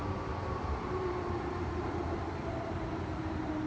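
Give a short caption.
Inside a carriage of an MTR Metro-Cammell electric train running through a tunnel.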